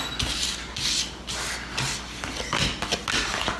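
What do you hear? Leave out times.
A deck of tarot cards being shuffled and handled: a busy run of irregular clicks and rubs.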